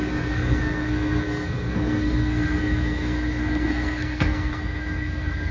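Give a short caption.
Steady mechanical hum inside a sleeper-train carriage.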